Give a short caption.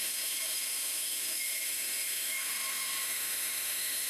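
Band saw running steadily while its blade cuts a curved outline through a thick block of wood.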